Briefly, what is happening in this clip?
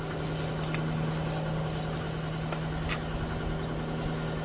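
Long torque wrench being worked on a truck's front axle nut: a few faint ticks.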